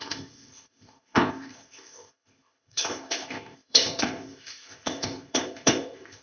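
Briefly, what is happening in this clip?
Clicks, knocks and clatter from an Electrolux top-loading washing machine's drum and lid being handled by hand.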